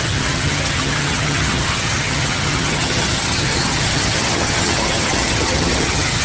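Steady rush of water falling from a small rock waterfall into a koi pond, with a short bump near the end.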